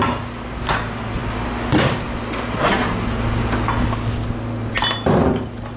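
Scattered metal clanks and knocks, about six over several seconds, as scrap metal parts are handled and set down, over a steady low hum.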